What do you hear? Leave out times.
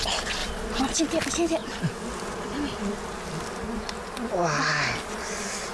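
A mass of honeybees buzzing in a steady hum over an exposed wild comb, the colony disturbed by its comb being cut and handled. Scattered light clicks and rustles run through it.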